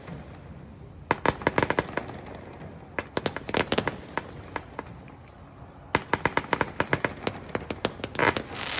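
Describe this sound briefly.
A 278-shot, 500-gram consumer firework cake firing in repeated rapid volleys of sharp shots and crackles.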